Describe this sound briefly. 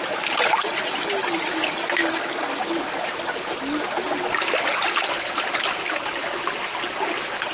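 Shallow stream trickling over stones, with a steel cleaver scraping and knocking against oyster shells held in the water, which gives scattered sharp scrapes and clicks.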